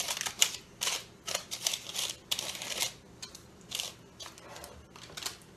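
Spoon spreading strawberry jelly over a pressed oat crust in a parchment-lined baking dish: a run of short, irregular scraping strokes, several a second, with the parchment paper rustling.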